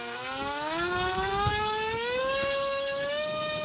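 Electric motor and propeller of an AeroScout RC plane spinning up on a throttle test, a whine rising steadily in pitch for about three seconds and then holding steady.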